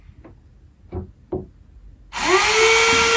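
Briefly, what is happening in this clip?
Tamiya electric hand drill with a 2.0 mm bit drilling porthole holes in a plastic model ship hull.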